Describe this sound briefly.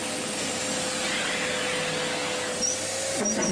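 Vacuum cleaner running steadily with its metal wand held against a cat's fur: an even suction hiss with a steady tone that wavers slightly as the wand moves.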